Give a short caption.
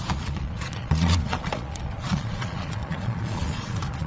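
Wire mesh scraping and clicking against corrugated plastic drainage pipe as it is curled and stuffed inside the pipe, with scattered sharp clicks over a low rumble.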